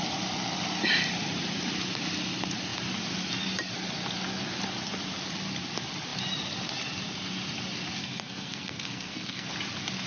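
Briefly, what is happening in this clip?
Light rain falling through forest foliage: a steady hiss scattered with the small ticks of drops hitting leaves.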